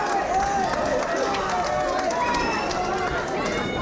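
Crowd of spectators, many voices shouting and talking over one another at once.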